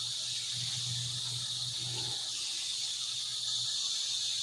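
Steady, high-pitched chorus of forest insects, a continuous shrill buzz with no breaks.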